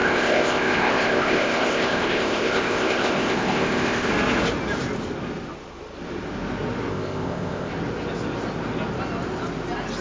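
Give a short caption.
Canal tour boat's engine running steadily, heard from inside the glass-roofed passenger cabin.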